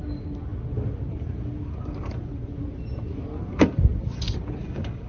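A single sharp plastic click about four seconds in as a hand works the top of a Keurig single-serve coffee maker, followed by a brief brushing rustle, over a steady low store hum.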